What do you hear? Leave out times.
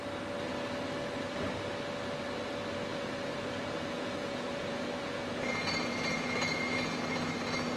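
Steady hum of machine-shop machinery running, with several steady tones over a noisy bed.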